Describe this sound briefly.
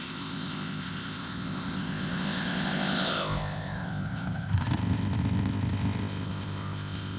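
Small youth ATV engine running and revving up and down as the quad circles.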